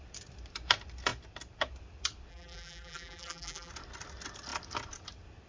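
Irregular light clicks and taps of a precision screwdriver working small screws out of a laptop's plastic bottom case, with a faint scraping about halfway through.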